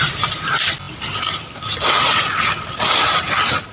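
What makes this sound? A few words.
grass rustling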